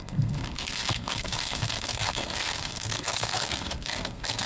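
Foil wrapper of a Topps Series 1 jumbo baseball card pack being torn open and crinkled by hand, a dense crackle that fades out near the end.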